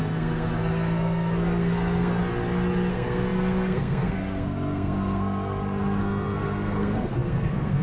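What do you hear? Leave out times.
Turbocharged Mitsubishi Lancer Evolution X GSR engine on E85, heard from inside its cabin. It cruises steadily.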